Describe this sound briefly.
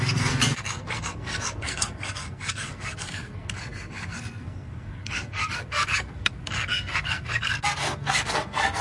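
Steel sickle blade being filed by hand along its edge.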